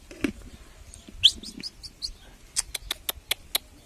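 Common marmosets calling: a few short, high-pitched chirps about one and a half seconds in, then a quick run of about six sharp, clicky calls near the end.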